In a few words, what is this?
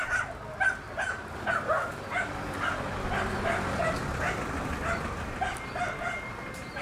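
dog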